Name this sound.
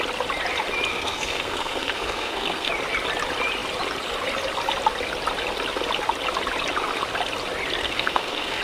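water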